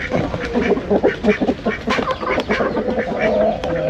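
Farm poultry calling: a jumble of short, irregular calls over a steady hum.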